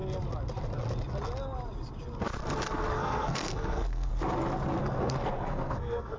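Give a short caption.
Loud, distorted noise of a vehicle in motion, with voices in the first part.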